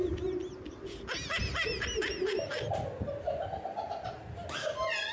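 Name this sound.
laughter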